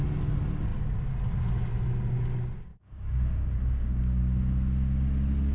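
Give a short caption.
Audi S3 8P's turbocharged four-cylinder engine heard from inside the cabin while driving.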